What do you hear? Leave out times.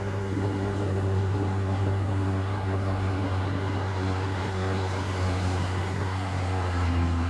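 Heavy diesel engines of earthmoving machines running steadily: a low, constant drone whose pitch rises and falls a little as they work.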